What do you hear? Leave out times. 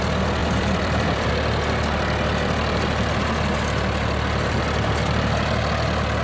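Tractor diesel engine running steadily under heavy load, driving a rotavator through hard, long-uncultivated ground.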